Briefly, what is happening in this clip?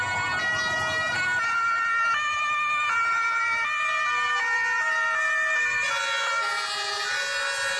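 Several German two-tone emergency-vehicle sirens (Martinshorn) sounding at once, their alternating high-low tones overlapping out of step, with a rising and falling wailing siren among them now and then.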